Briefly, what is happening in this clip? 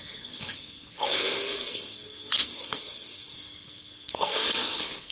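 Handling noise: scattered light clicks and knocks with short rustling noises close to the microphone, a few of the clicks sharper than the rest.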